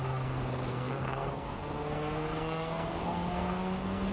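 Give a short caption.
BAC Mono single-seater's four-cylinder engine at speed on track: its note climbs steadily under acceleration, drops sharply at the gear changes and falls away more slowly when the car slows for corners.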